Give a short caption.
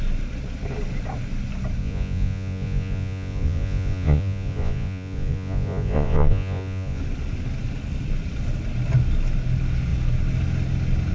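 Jeep engines running low and steady as the vehicles crawl along a muddy trail.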